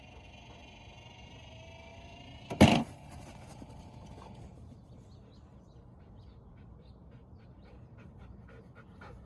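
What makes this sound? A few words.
dog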